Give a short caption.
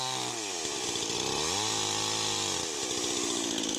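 A two-stroke chainsaw runs at full throttle while limbing a felled tree. Its engine note drops each time the chain bites into a branch or the trunk and climbs again between cuts: four cuts.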